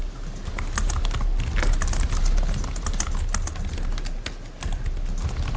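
Irregular rapid clicking of typing on a computer keyboard, over a low steady hum.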